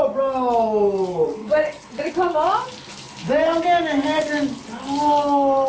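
Handheld shower head spraying water over a bathtub, with a person's long, wordless vocal cries over it, several of them, mostly falling in pitch.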